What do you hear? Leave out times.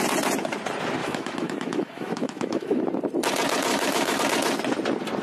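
Machine-gun fire from armoured vehicles in bursts of rapid shots.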